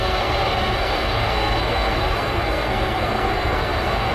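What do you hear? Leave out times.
Jet engines of a taxiing Boeing 747-400 freighter running at taxi power: a steady rumble with a high, thin whine on top.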